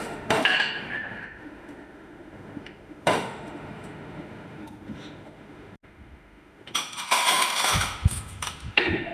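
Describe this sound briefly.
Glass marbles rolling and clattering down zigzag wooden tracks, clicking against the wood and against each other, and dropping into a plastic toy truck's bin.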